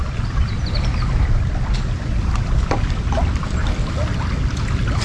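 Shallow creek water trickling over a pebble bed, under a steady low rumble of wind on the microphone. Right at the end, a crunch of footsteps on loose creek pebbles begins.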